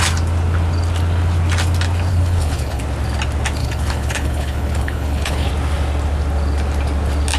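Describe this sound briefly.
Puppies moving about and feeding around a plastic food dish on bare concrete.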